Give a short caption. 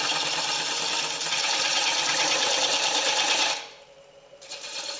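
A gouge cutting the outside of a natural-edge bowl blank spinning on a wood lathe, with a steady rapid pulsing as the tool meets the uneven blank.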